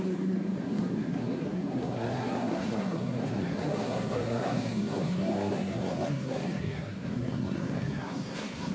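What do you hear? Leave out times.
Motorcycle engine running and revving during stunt riding on the rear wheel, its pitch rising and falling, with crowd voices around it.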